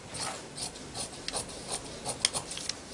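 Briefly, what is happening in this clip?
Fabric shears cutting knit dress fabric along a paper pattern.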